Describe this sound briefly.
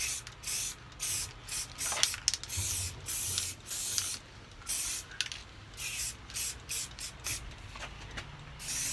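Aerosol spray paint can hissing in repeated bursts.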